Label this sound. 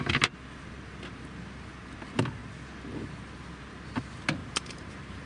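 cutting board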